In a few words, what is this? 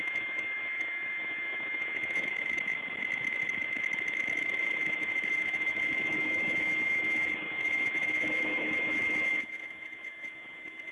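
engine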